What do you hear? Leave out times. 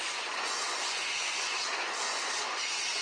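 Band saw running and cutting through a thick wooden block, a steady loud whir that dips briefly in the high end now and then.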